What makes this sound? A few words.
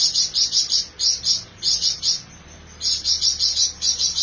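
songbird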